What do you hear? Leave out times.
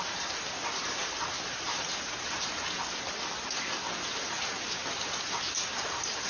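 Steady rain falling, a dense even hiss with many small drop impacts ticking through it.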